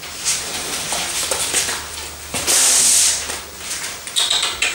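Border collie puppy sniffing along the floor, with one short hissing snort near the middle. A few light ticks follow near the end.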